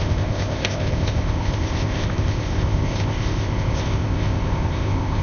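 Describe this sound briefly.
A farm tractor engine and corn harvesting machinery running with a steady, unchanging low drone. Dry corn husks and leaves crackle in short, scattered bursts over it as an ear is husked by hand.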